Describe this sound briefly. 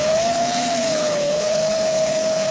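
Brushless motors and propellers of a 5-inch freestyle FPV quadcopter whining in flight, heard close up through its onboard camera.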